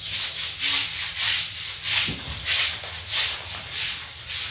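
Long-handled floor brush scrubbing a wet, soapy tiled floor in back-and-forth strokes, about two scratchy swishes a second.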